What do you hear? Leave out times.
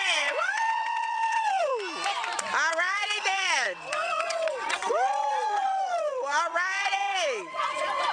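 A crowd of spectators shouting and cheering during a play, many high-pitched voices with children among them. Overlapping yells run throughout, among them several long, drawn-out cries.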